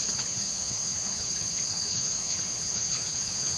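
Steady, shrill drone of insects in forest undergrowth, two constant high tones that hold without a break.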